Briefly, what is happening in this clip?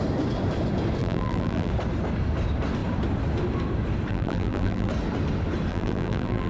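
Freight train of covered hopper cars rolling past close by: a steady rumble of steel wheels on rail, with the clickety-clack of the wheels running over the rail joints.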